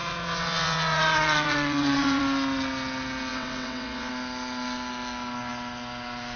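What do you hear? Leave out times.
Super Tigre 4500 single-cylinder two-stroke model engine, converted to run on gasoline, turning a 22x8 propeller on a radio-controlled aerobatic plane in flight.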